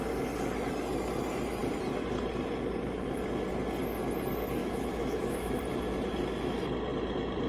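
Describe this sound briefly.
Steady diesel-style engine idle from the radio-controlled model truck and CAT hydraulic excavator, with an even low pulse.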